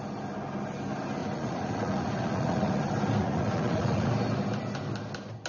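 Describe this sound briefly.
Metal lathe running with a steady hum while it turns a hydraulic cylinder in its four-jaw chuck.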